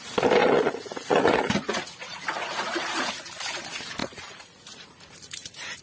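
Pili fruits tipped out of a wet plastic bag into a plastic basin: the bag crinkling and the fruits tumbling and knocking against the basin, with some water splashing. Two loud rushes about a second apart, then scattered knocks, and another longer rush near the end.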